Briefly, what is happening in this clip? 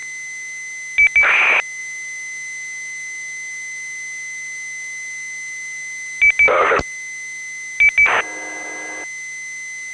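Amateur radio repeater channel idle between transmissions.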